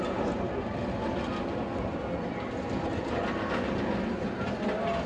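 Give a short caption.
Roller coaster trains of a travelling inverted steel coaster rumbling along the track amid fairground crowd noise.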